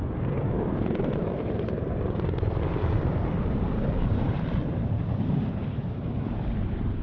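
Military helicopter flying overhead, its rotor and engine giving a steady noise.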